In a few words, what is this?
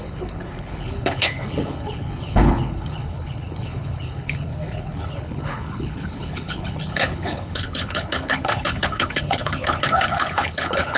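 fork whisking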